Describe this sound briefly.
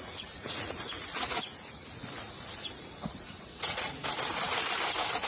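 Japanese paradise flycatcher nestlings and the adult female calling back and forth at the nest.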